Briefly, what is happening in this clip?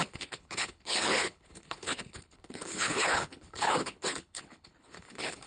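Packing tape being pulled off its roll in a run of short, noisy rips and wound around plastic-wrapped parcels.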